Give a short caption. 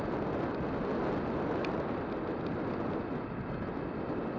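Steady, loud wind rush on the microphone of a moving vehicle, mixed with road and traffic noise.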